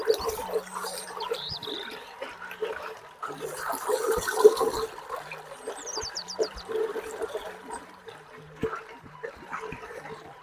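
Close-miked wet chewing and lip-smacking of a mouthful of rice and food, a steady run of small moist clicks and squelches.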